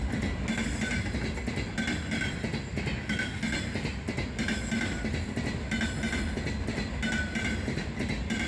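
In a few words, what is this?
freight train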